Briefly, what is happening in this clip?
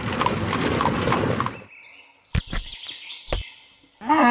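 Farmyard animal sounds.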